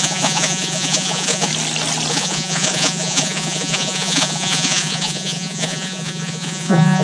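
Floured chicken pieces frying in a pot of hot oil: a steady sizzle, with a low steady hum underneath. A man's voice comes in near the end.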